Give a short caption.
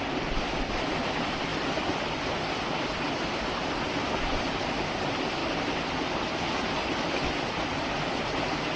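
Stream water running steadily over rocks, with a few short, louder sounds rising above it now and then.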